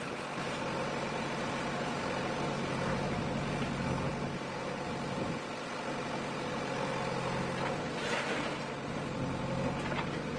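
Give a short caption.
JCB 3DX backhoe loader's diesel engine running steadily as its backhoe arm digs and dumps soil.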